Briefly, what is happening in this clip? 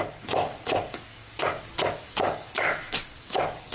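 Knife chopping on a cutting board.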